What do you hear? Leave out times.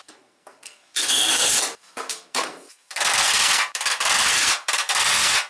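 A hammer striking a galvanized sheet-metal plenum panel, closing its seams, sped up by fast-forward playback so the blows come in rapid, machine-gun-like runs. Light rattling and handling of the sheet metal comes first.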